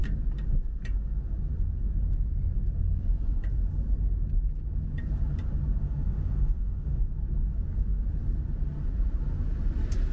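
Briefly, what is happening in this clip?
Car driving along, a steady low rumble of engine and road noise, with a few faint clicks now and then.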